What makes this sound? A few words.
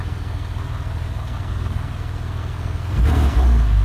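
car engine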